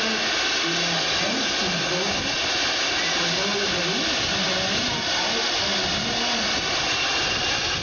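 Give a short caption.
Jakadofsky model turbine of a large-scale radio-controlled Lama SA 315B helicopter running at flight power: a loud, steady turbine whine.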